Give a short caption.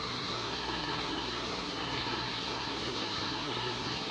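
Concrete mixer truck's diesel engine running steadily, driving the turning drum as it discharges concrete down the chute. The pitch wavers slightly now and then.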